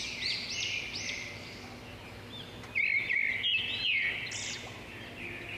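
Small birds chirping, a run of short arched chirps repeating, with a louder flurry of calls about two and a half seconds in.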